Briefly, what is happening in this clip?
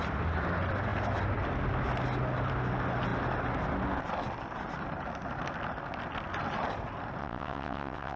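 Oxelo Town 9 EF V2 kick scooter rolling over pavement and asphalt: a steady rolling rumble with wind, and scattered bumps and knocks from the deck.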